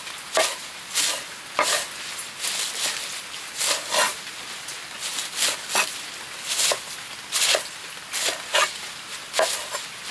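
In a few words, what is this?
fodder preparation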